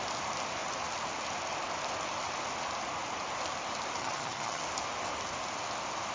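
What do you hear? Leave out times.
Heavy rain pouring onto a wet asphalt parking lot, drops splashing on standing water in a steady, dense hiss.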